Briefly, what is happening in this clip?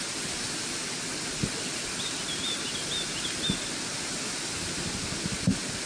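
Steady rushing of the Burgbach waterfall, a tall stream of water falling down a rock face onto boulders. A few short sharp knocks stand out above it.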